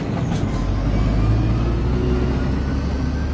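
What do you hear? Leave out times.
Diesel engine note of a Class 37 locomotive with its English Electric V12 as the train draws away. The low steady hum fades slowly.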